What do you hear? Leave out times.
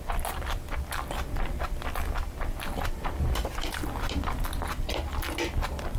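Close-up chewing and biting of meat curry and biryani rice eaten by hand: a dense run of wet mouth clicks and smacks.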